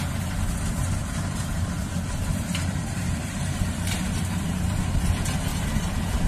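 Rice combine harvester's engine running steadily at a distance, a low continuous hum.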